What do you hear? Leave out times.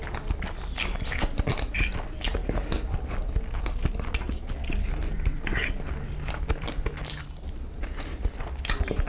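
Close-miked mouth sounds of someone chewing a mouthful of fried masala Maggi instant noodles: a dense, irregular run of short wet clicks and smacks.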